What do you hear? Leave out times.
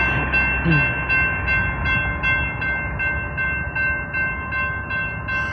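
Road traffic noise.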